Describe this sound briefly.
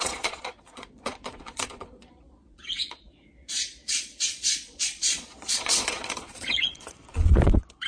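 Budgerigar moving about.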